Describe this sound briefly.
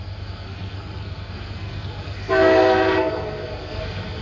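Approaching CSX ST70AH locomotive 8909 sounding its multi-note air horn.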